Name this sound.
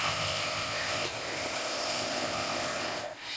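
bag closing machine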